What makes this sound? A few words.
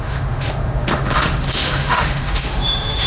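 dog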